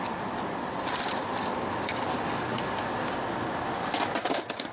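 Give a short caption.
Skateboard clattering on asphalt during kickflip attempts: sharp clicks and knocks of the tail popping and the wooden deck and wheels landing, scattered.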